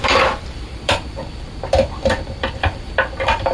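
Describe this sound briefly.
Pens and markers clicking and clattering against each other and a pen holder as they are sorted and slotted in, about a dozen sharp, irregular clicks.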